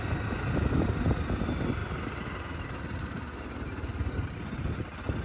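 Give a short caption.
Vehicle engine running on the move.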